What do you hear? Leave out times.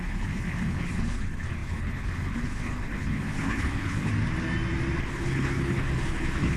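Inside a Jelcz M121MB city bus under way: the diesel engine and running gear rumble steadily.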